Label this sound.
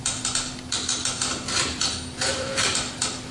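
typewriter sound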